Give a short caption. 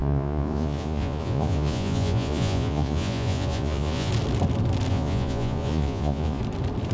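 Heavy rain hitting a car's windshield and body, heard from inside the moving car over the low rumble of the car on the road.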